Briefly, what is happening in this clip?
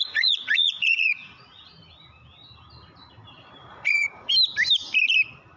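Oriental magpie-robin singing.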